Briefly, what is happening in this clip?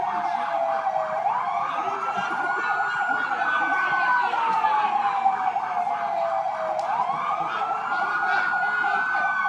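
Several emergency-vehicle sirens wailing together, out of step with one another: each rises, holds high.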